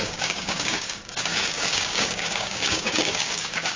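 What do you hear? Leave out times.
Aluminium foil crinkling and crumpling in uneven stretches, with short pauses, as it is wrapped around the ends of a wooden stick.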